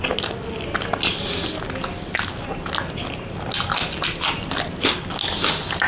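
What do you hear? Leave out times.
Close-miked eating of tandoori chicken.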